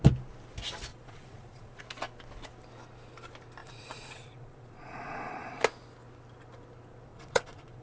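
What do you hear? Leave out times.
Scissors cutting open a stiff plastic clamshell blister pack: a run of sharp snips and plastic crackles.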